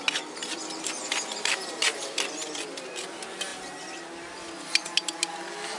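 A hoe mixing a heap of soil, rice husk and manure, played fast-forward: quick, irregular scraping knocks of the blade in the mix. A faint wavering pitched sound runs underneath.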